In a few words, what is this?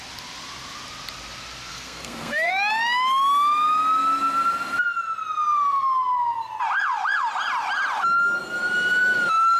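siren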